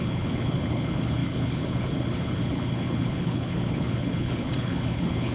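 Steady low hum of running HVAC equipment, with a faint click about four and a half seconds in.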